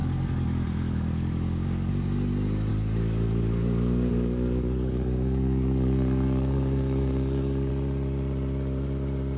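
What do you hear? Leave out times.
A few clicks as the key is worked in the ignition.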